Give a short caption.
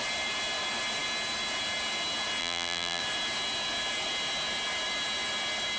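Saab 340's General Electric CT7 turboprop engine being spun over for an engine wash.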